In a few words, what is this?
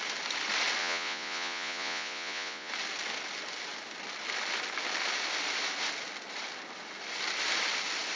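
rain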